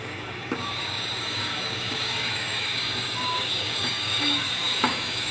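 Chalk scraping on a blackboard in short strokes, with a couple of sharp taps as the chalk meets the board.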